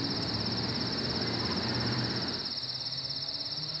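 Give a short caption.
Crickets chirring in a steady high trill.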